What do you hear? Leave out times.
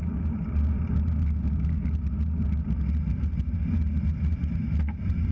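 Wind buffeting the microphone of a handlebar-mounted GoPro Hero3+ on a moving road bike: a loud, steady low rumble mixed with road noise.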